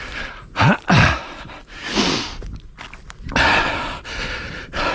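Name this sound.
breathing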